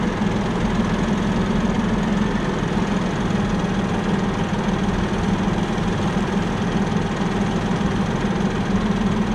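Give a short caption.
Tractor diesel engine idling steadily, an even low hum.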